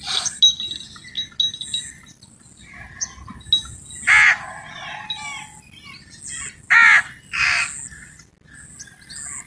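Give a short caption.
Crows cawing on and off in short separate calls, with other birds calling.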